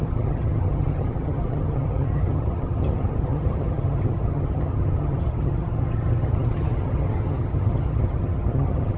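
Tram running along the line: a steady deep rumble of motors and wheels on the rails, swelling a little about six and a half seconds in.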